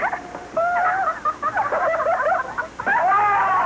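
High-pitched giggling laughter, rising and falling in pitch, growing louder in the last second.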